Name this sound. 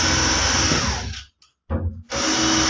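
electric drill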